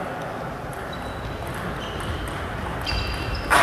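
Table tennis rally: the celluloid ball ticks off bats and table at an irregular pace, with shoes squeaking on the sports-hall floor. A loud sharp crack comes near the end.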